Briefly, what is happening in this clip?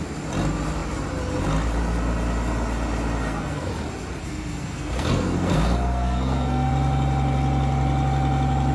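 Forklift engine running as the machine moves about.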